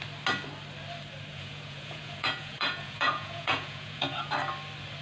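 A steel spatula stirs chopped cabbage in a metal kadhai, knocking against the pan once early and then about six times in quick succession around the middle, over a light sizzle of the vegetables frying.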